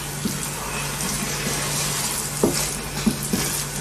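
Fried rice sizzling in a wok: a steady frying hiss with a few light clicks of a wooden spoon stirring, over a low steady hum.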